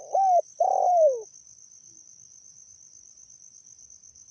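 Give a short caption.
Spotted dove (tekukur) cooing.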